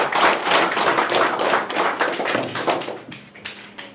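Applause from a small crowd, hand claps packed together, thinning out and dying away after about three seconds, with a few last separate claps near the end.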